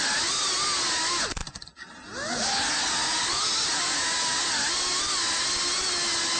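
FPV quadcopter's brushless motors whining, the pitch rising and falling as the throttle is worked. About one and a half seconds in, the whine drops almost to nothing for about a second, then climbs back.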